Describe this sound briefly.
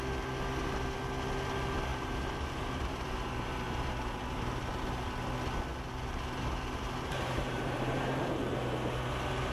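Snowmobile engine running steadily while riding, a continuous loud drone heard from on board, its pitch shifting slightly a few times as the throttle changes.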